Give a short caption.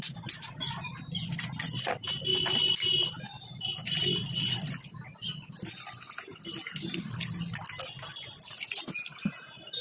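Stiff-bristled chain-cleaning brush scrubbing an oily motorcycle sprocket cover in a bowl of diesel.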